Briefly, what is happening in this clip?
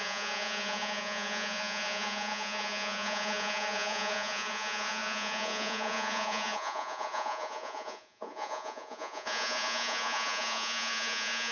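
Ryobi electric palm sander running under load, sanding dried wood filler off rocket fins and a paper body tube.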